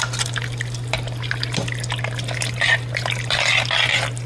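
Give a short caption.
Spoon stirring a thick, creamy broccoli cheddar soup in a metal pot: wet sloshing and scraping against the pot in irregular strokes.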